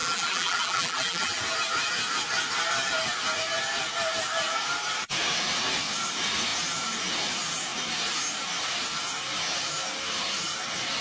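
Angle grinder with a flap disc grinding a knife blade cut from a broken brake disc: a steady hiss of abrasive on metal over the motor's whine, cut off for an instant about halfway.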